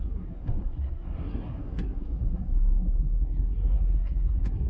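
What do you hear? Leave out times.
Car driving on the road, heard from inside the vehicle.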